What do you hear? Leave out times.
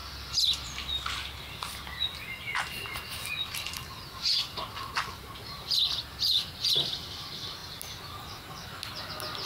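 Small birds chirping.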